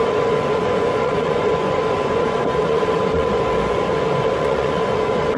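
A wooden spoon stirs a thick, foaming soap mixture in a stainless steel pot and knocks lightly against the pot twice. Underneath runs a steady hum with a faint high whine.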